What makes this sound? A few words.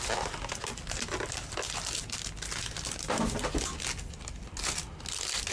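card pack wrapper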